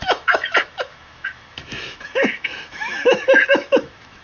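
Laughter in short, quick bursts: a run of rapid pulses at the start, then four even 'ha' pulses about three seconds in.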